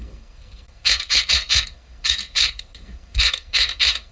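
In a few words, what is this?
footsteps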